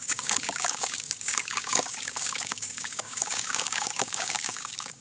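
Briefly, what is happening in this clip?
Hands dunking and squeezing a soft sand block in a plastic basin of water: continuous sloshing, dripping and splashing as wet sand crumbles off into the water, with a few short pauses.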